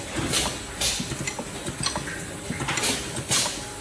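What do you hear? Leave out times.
Factory machinery.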